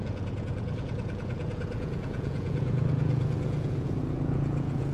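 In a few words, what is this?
boat engine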